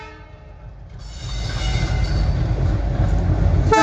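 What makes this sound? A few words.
diesel locomotive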